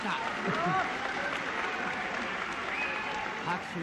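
Arena crowd at a wrestling match applauding steadily, with a few voices rising above the clapping in the first second.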